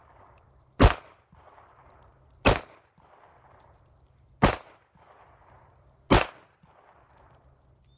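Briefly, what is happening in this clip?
Handgun fired at a slow, steady pace.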